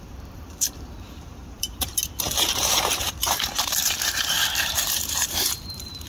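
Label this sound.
aluminium foil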